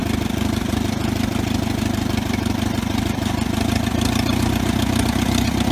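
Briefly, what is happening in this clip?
1955 Allis-Chalmers D270 tractor engine running steadily while the tractor is driven slowly.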